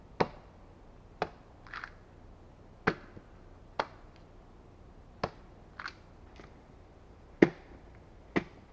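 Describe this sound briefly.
Axe chopping into a wooden log as it is hewn into a beam.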